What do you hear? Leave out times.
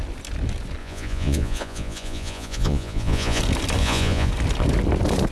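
Wind buffeting the camera microphone over the rumble of a mountain bike rolling down a rough gravel and dirt trail, with many small knocks and rattles from the bike over the bumps.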